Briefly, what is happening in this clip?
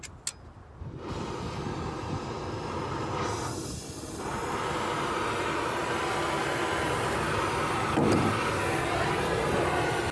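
Gas torch flame hissing steadily as it is played over a Jeep CJ's steel floor pan, burning off the undercoating.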